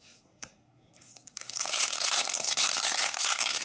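Foil wrapper of a trading-card pack being torn open and crinkled: a dense run of crackling that starts about one and a half seconds in, after a single small click.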